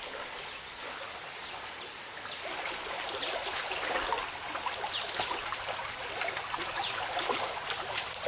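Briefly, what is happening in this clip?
Tropical forest ambience: insects keep up a steady high-pitched drone throughout.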